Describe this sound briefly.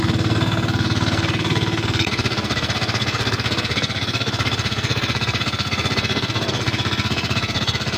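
A fishing bangka's engine running steadily with a fast knocking beat.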